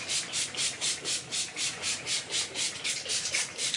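Fairly faint, even rhythmic rubbing or swishing, about four strokes a second.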